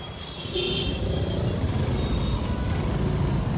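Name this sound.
vehicle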